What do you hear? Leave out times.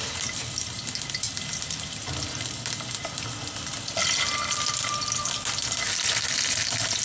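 Garlic cloves sizzling in hot oil in a nonstick frying pan, with a few taps of chopsticks turning them.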